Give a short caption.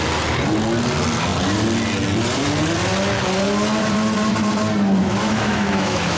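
Several demolition derby compact cars' engines revving up and down at once, their pitches rising and falling against each other, over a dense rushing noise of tyres and running gear on the dirt track.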